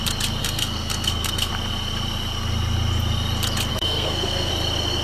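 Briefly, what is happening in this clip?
Crickets trilling steadily in a high, unbroken band over a low steady hum.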